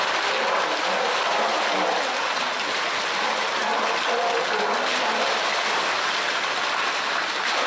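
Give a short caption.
Water pouring steadily into a pool, with splashing as a polar bear plays with a blue plastic barrel in the water, and the barrel knocking against the pool's ledge a few times.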